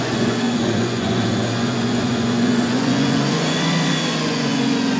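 Off-road truck engine held at high revs while its tyres spin in deep mud. The pitch stays fairly steady, rising a little about two and a half to three and a half seconds in and then settling.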